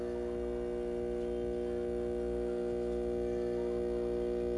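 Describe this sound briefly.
Espresso machine's pump running with a steady drone during a shot extraction.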